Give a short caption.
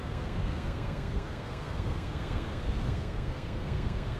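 Wind buffeting the microphone over rough, breaking sea, a continuous rushing noise heaviest in the low end, with the wash of a passing flybridge motor yacht's wake.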